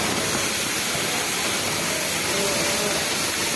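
Steady, loud hiss of garment-factory machinery running on the shop floor. The steady tones of the nearby flatlock sewing machine are absent: the machine is paused.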